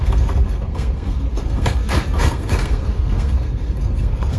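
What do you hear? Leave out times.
A room rattling as a strong earthquake shakes the building.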